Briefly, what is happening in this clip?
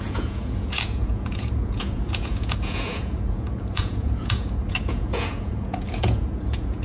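Small tools and parts of a cassette deck's tape mechanism being handled: about eight sharp, separate clicks at uneven intervals, with a few brief light scrapes, over a steady low hum.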